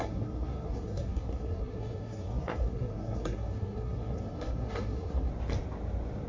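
Light, sharp clicks and soft plastic rustles from a baseball card being handled and slid into a clear plastic sleeve, about half a dozen scattered clicks in all, over a low steady hum.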